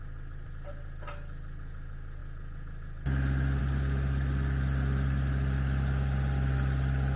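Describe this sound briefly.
Compact tractor engine running steadily while its front loader moves logs.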